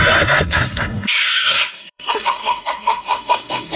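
A baby laughing hard in a quick, regular series of short high bursts, about four a second, starting about two seconds in. Before it, a loud jumble of noise with a couple of sharp clicks.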